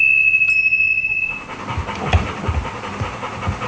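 A held, high, chime-like tone from the soundtrack fades out in the first second and a half. After it, a Labrador retriever pants softly, at about two breaths a second.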